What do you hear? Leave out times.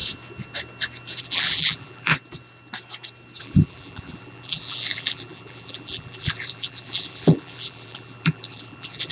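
Plastic burnishing tool rubbed back and forth over the score lines of thick cardstock, pressing the folds in: a run of short, irregular scratchy strokes with a few sharp taps among them.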